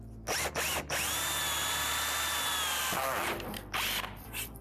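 Cordless drill boring out a mounting hole in a metal scooter deck with a larger bit. It gives a couple of short trigger blips, then a steady run of about two seconds with a high whine, which winds down. One more brief blip comes near the end.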